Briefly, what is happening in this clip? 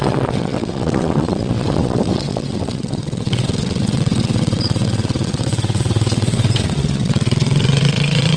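Motorcycle engine running with wind on the microphone as the bike rides along a dirt track.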